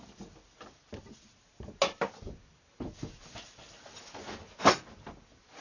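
A series of separate knocks and clunks as gear and boxes are shifted about in the back of a canvas-covered UAZ truck, the loudest one near the end.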